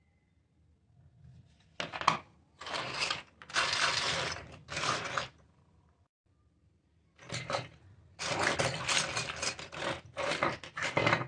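Small plastic toy kitchen pieces clattering and rattling against each other and the tabletop as hands rummage through a heap of them, in two bouts of a few seconds each.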